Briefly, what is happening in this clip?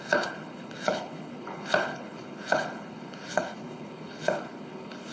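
Kitchen knife slicing a garlic clove on a wooden cutting board.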